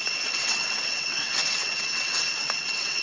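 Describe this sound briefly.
Steady high-pitched insect drone in tropical forest, one unbroken tone with overtones.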